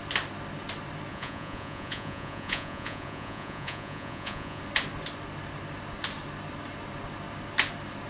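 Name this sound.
clicks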